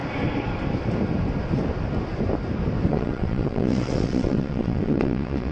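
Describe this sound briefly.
Hokuriku Shinkansen E7/W7-series train departing the platform.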